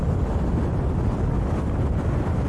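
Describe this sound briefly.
Wind rushing over a camera microphone held outside the window of a moving car, mixed with the car's road and engine noise.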